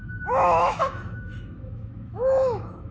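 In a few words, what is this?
baby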